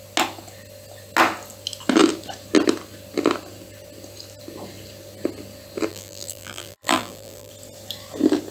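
Biting and chewing crunchy edible clay (calabash chalk, nzu) close to the microphone: several sharp, crisp crunching bites, the loudest about a second in, each followed by a few quieter crunchy chews. A faint steady hum lies underneath.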